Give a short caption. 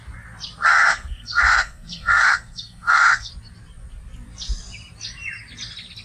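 House crow cawing in short runs of harsh caws.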